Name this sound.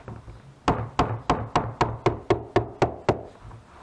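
hammer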